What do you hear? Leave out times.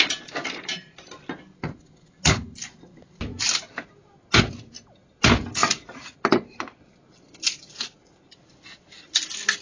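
Dry sticks being broken for kindling: a run of separate sharp cracks and knocks.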